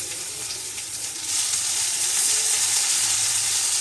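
Chopped onion and garlic sizzling in a little olive oil in a wok while stirred with a spatula, the sizzle growing louder about one and a half seconds in.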